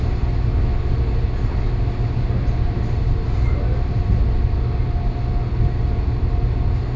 Huácuì Bridge, Banqiao District, New Taipei City - On the train